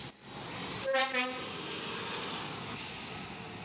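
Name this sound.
bus horn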